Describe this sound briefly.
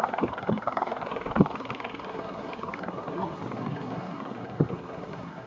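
CH-53E Super Stallion helicopter with three turboshaft engines, running on the ground with its rotors turning: a steady rotor and turbine noise, broken by a few short low thumps.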